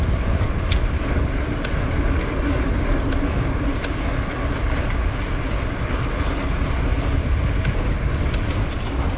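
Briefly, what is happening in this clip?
Wind rushing over the microphone of a camera on a moving bicycle, with tyres rolling on asphalt and occasional faint ticks.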